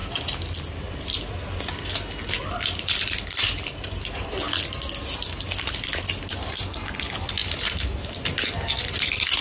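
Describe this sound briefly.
Plastic wrapping crinkling and tearing in irregular crackles as a child unwraps the layers of an L.O.L. Surprise ball.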